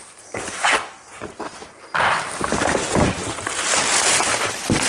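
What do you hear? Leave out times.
Unpacking noise: cardboard box flaps being handled with a few knocks.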